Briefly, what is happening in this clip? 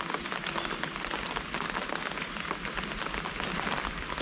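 Raindrops tapping irregularly on a nearby surface, many small scattered ticks in light rain.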